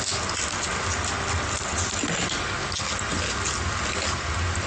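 Steady low hum with scattered small clicks and ticks of someone eating close to the microphone, and one short falling squeak about two seconds in.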